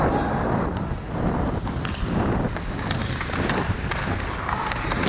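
Hockey skate blades scraping and carving on rink ice, with rushing wind noise on a helmet-mounted action camera's microphone and scattered sharp knocks and clacks.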